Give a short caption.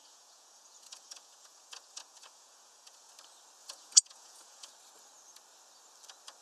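A hawfinch feeding on sunflower seeds at a feeder tray: a scatter of small clicks and taps.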